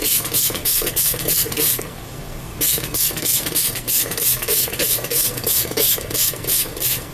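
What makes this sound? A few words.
spray bottle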